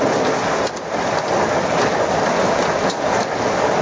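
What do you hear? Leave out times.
Hailstorm.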